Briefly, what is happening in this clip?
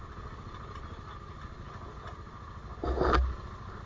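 Side-by-side UTV engine running low as the machine crawls over rocks.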